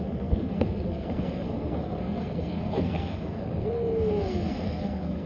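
Outboard trolling motor running steadily as the boat trolls at about 3 mph, with wind and water noise. A short falling whistle-like tone sounds about three and a half seconds in.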